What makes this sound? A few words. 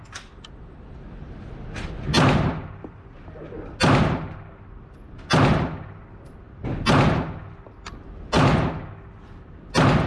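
gunshot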